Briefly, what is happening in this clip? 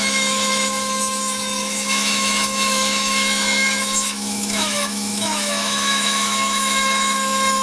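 Electric angle grinder grinding the steel edge of a truck door: a steady whine that breaks off several times and falls in pitch each time the disc bites back into the metal, over a steady electrical hum.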